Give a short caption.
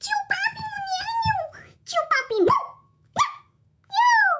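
High-pitched, wordless vocal cries: short whining phrases that glide up and down in pitch.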